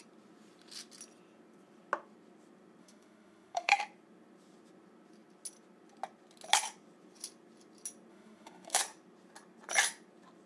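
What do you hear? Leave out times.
Silver Mexican Libertad coins clinking as they are dropped one at a time into a plastic coin tube: about a dozen irregular sharp clicks.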